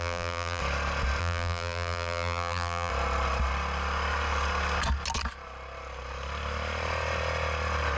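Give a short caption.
Yamaha Grizzly 660 ATV's single-cylinder four-stroke engine running steadily under load while riding through snow, its pitch wavering with the throttle, with frequent short knocks and rattles from the machine over bumps.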